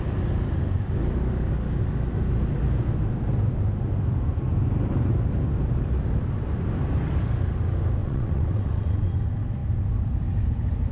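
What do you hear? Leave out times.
Steady street traffic: engines of passing vehicles running with a continuous low rumble, swelling now and then as one goes by.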